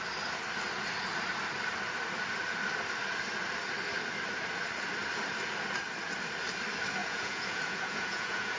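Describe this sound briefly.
A train headed by a group of E94 'Krokodil' electric locomotives approaches and runs past at close range, its coaches rolling by on the rails.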